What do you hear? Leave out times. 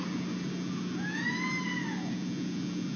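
Two shrill, high-pitched whoops from an audience member cheering a graduate.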